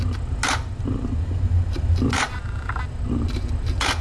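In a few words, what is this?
camera shutter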